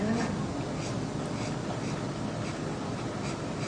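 Felt-tip marker rubbing on paper in faint, short repeated strokes as an area is colored in.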